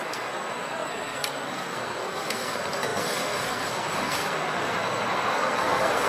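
Siemens Combino low-floor tram approaching at low speed, its running noise on the rails steadily growing louder, with a faint high steady whine and a couple of light clicks.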